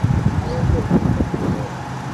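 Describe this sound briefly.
Indistinct voices outdoors in loud, irregular bursts.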